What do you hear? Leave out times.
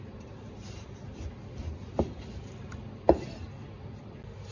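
A Chinese cleaver slicing through a block of raw beef on a plastic cutting board: quiet scraping strokes of the blade through the meat, with about five sharp knocks as the blade meets the board.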